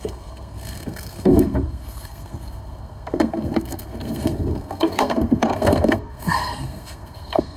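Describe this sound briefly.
A new Banner car battery being lowered into a car's engine-bay battery tray.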